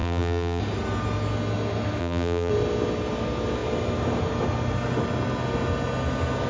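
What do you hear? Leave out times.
JR West 201 series electric train accelerating from a stop, heard inside the car: the armature chopper control gives a steady whine of several fixed tones, while motor tones rise in pitch as the train picks up speed and the sound grows gradually louder.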